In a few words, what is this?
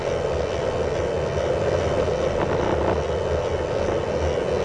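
wind noise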